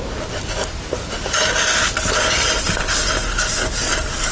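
Wooden dowel rubbing and scraping inside a paper model-rocket tube as it spreads a wet glue fillet: faint, uneven scratchy strokes starting about one and a half seconds in.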